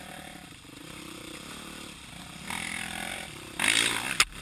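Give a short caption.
Yamaha dirt bike's engine running on and off the throttle, its pitch rising and falling as it works along a rutted trail. Several sharp knocks and some clatter come from the bike over the rough ground.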